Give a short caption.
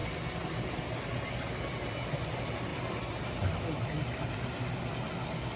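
Aerated water churning in a live lobster tank, a steady rushing noise over a continuous low hum from the tank's circulation equipment.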